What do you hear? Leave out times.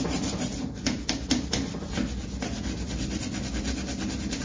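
Toothbrush scrubbing a wet, soapy stainless-steel gas stove top around a burner's base, in rapid back-and-forth strokes.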